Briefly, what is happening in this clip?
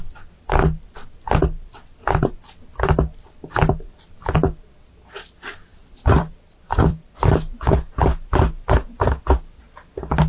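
Cotton-gloved hands tapping and rubbing on a cardboard toy box: a string of short, irregular knocks, sometimes two or three close together.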